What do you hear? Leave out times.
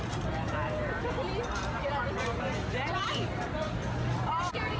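Background chatter of several people's voices, none of it clear, over a steady low hum.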